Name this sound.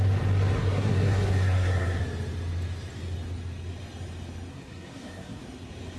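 train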